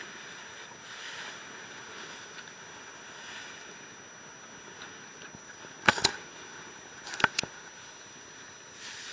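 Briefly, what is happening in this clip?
Water rushing and hissing along the hull of a Class40 racing sailboat planing at speed through rough sea.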